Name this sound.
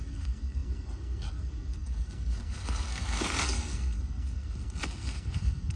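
leaf litter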